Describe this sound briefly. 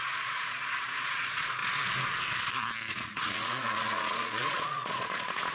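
Peugeot 208 Rally4 rally car approaching and passing flat out, its engine revving up and down through gear changes.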